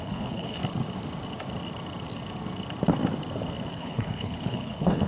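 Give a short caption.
Distant fireworks shells bursting about three miles away.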